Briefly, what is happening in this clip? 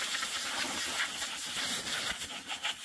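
Compressed air hissing loudly and steadily.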